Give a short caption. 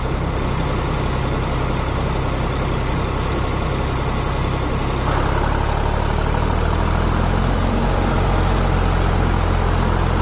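Diesel tractor engine running steadily while pulling a batwing rotary mower.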